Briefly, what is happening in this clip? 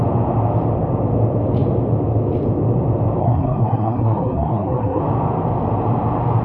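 Steady rumbling drone in the dance piece's soundtrack.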